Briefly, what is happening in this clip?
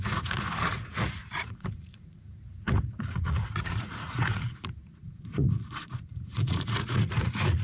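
Fillet knife slicing and scraping through crappie fillets against cardboard in several stretches, with three sharp taps.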